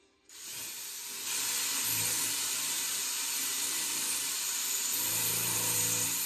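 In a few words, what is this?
drill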